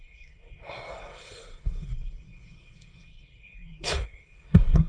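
A person stirring in bed: a breathy exhale about a second in, rustling bedding, and two short sharp sounds near the end, over faint birdsong from outside.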